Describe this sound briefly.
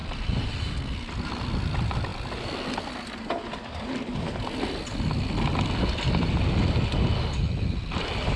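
Mountain bike descending a dirt trail: wind buffeting the microphone with a low rumble, tyres rolling over dirt, and frequent knocks and rattles from the bike over bumps.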